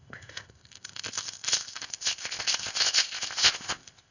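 A hockey trading-card pack's wrapper being torn open by hand, crackling and crinkling in quick bursts until about four seconds in.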